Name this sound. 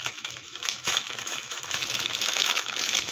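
packaging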